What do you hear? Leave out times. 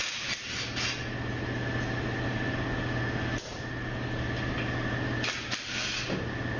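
Power ratchet run in several short bursts on the bolts of an A4LD automatic transmission's rear housing, over a steady mechanical hum.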